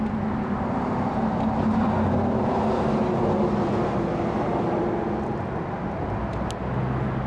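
A motor vehicle passing by, its engine and tyre noise swelling to a peak about two and a half seconds in and then slowly fading. A single sharp click comes near the end.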